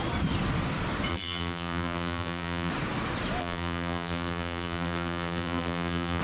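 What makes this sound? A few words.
bird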